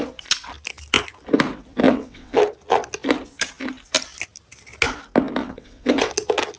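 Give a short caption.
A person biting and chewing juicy red plums.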